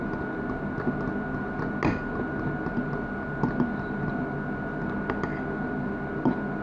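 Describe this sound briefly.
A hand mixing a crumbly yellow mixture in a glass bowl: soft squishing with irregular clicks and taps against the glass.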